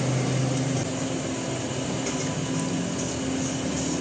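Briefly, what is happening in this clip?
Steady low mechanical hum, with a few faint light clinks.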